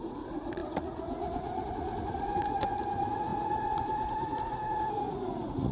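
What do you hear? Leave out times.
Mountain bike rolling along a dirt forest trail, heard from a camera mounted on the bike or rider: steady wind buffeting on the microphone and tyre rumble, with scattered small clicks and rattles.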